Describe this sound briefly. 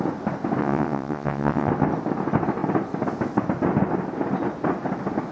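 Fireworks display: a dense barrage of aerial shell bursts, many bangs overlapping almost without pause.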